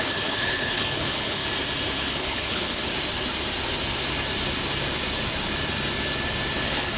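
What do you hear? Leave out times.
Helicopter engine and rotor heard steadily from inside the cabin in flight, with a faint high whine over the noise.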